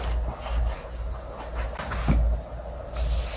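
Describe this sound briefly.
Paper rustling: thin vintage paper scraps and tags shuffled and laid down on a notebook page, in irregular soft rustles and small ticks, over a faint steady hum.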